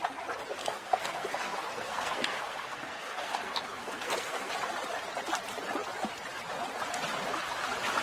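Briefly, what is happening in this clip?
Lake water lapping and trickling: a steady wash of water with many small splashes and drips throughout.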